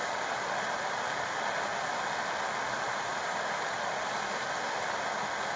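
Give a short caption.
Brass gas torch burning with a steady hiss while it fires powdered enamel onto copper pieces.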